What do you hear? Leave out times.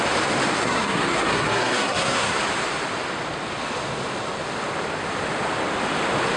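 Mediterranean surf washing onto a sandy beach: a steady rush of water that swells louder a few times as bigger waves break.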